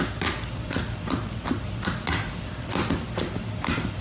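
Thick, putty-like slime being squeezed and worked in the hands, giving off short, sharp clicks and pops, irregular, about two or three a second.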